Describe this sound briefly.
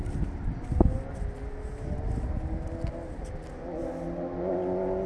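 A motor vehicle's engine running.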